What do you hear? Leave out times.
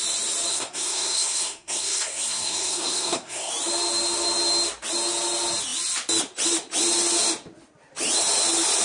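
Cordless drill boring into a wooden block.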